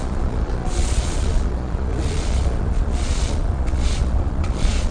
Brussels, Rue Dejoncker, street sweeper.
Early morning, rather silent at this time, a street sweeper, some bicycles and women with heels.
PCM-M10 internal microphones.